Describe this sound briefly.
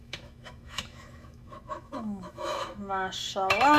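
A plastic slotted spoon clicking and scraping lightly against a nonstick pan a few times as a cooked stuffed-leaf roll is lifted out.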